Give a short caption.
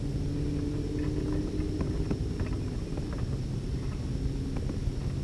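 A steady low motor-like hum, with a few faint clicks of metal pliers working a hook out of a fish's mouth.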